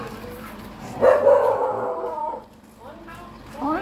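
A dog barking loudly, starting about a second in and lasting over a second, among people's voices.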